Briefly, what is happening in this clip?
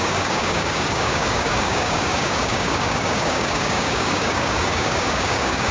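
Kapuzbaşı waterfall: a steady, dense rush of falling water.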